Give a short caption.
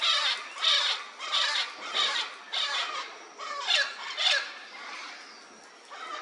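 Vinaceous-breasted Amazon (Amazona vinacea) calling.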